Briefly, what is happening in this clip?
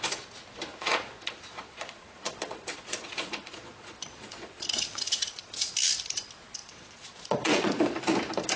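Socket ratchet wrench clicking in quick runs of ticks while bolting wiring leads to a car battery terminal and chassis ground.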